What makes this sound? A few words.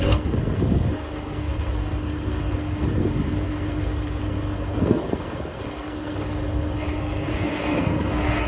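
lathe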